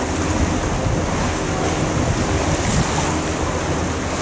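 Wind buffeting the microphone over choppy water, with the steady low hum of a Red Jet high-speed catamaran ferry's engines as it passes. A gust knocks on the microphone about three seconds in.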